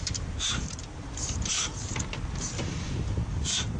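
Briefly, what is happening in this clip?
Ratchet and socket wrench working on bolts in a car's engine bay.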